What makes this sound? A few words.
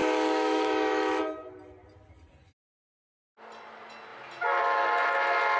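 train horn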